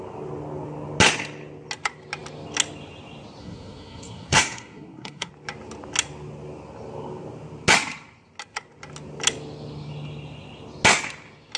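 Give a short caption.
A regulated .22 EDgun Lelya 2.0 PCP air rifle fired shot after shot through a magazine.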